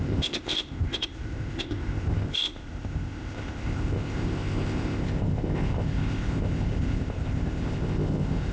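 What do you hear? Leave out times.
Motorcycle engine running under way, with wind rushing over the microphone.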